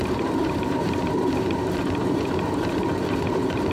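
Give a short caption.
Stone flour mill running, a steady mechanical hum and grinding.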